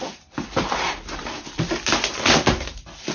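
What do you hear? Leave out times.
Plastic and cardboard packaging being handled and torn open: irregular crinkling, rustling and sharp crackles, with a few louder clicks and knocks.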